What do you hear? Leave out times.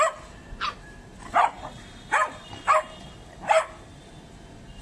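A dog barking.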